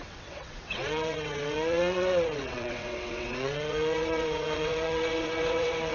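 Electric motor and propeller of a radio-controlled model plane running, starting about a second in; its pitch rises and falls with the throttle, then holds steady.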